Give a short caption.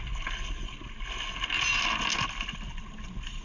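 Muffled underwater sound.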